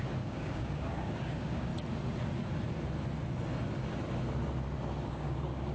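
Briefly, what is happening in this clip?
Supercars pulling slowly out of a car meet with people talking around them.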